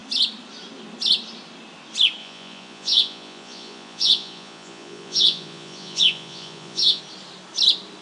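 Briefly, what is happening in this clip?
Male house sparrow chirping.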